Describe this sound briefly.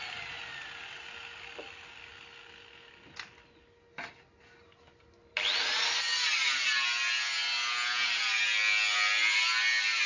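Angle grinder cutting metal, its pitch wavering under load.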